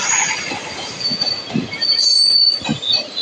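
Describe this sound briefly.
Indian Railways ICF passenger coaches rolling past, with the wheels squealing in steady high tones over a clicking of wheels on the rails.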